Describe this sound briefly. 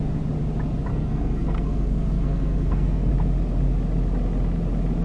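Steady low rumble and hum inside a GMC pickup truck's cab while it sits stationary during a code scan.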